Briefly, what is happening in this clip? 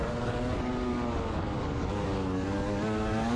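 Racing kart's two-stroke engine heard from the driver's seat while lapping a track at full speed. Its pitch climbs steadily along the straights and drops sharply as the kart slows for the corners, several times over.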